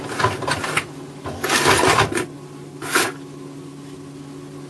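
Printer starting up, its mechanism whirring in short bursts: several in the first second, a longer one around two seconds in and a brief one a little after three seconds. A steady low hum runs underneath.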